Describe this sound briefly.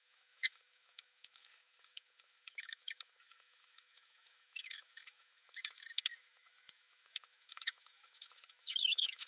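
Scattered scratching, tapping and rustling of hands and kitchen utensils working pie filling and dough, a spoon and a wooden rolling pin among them. It is heard thin and high.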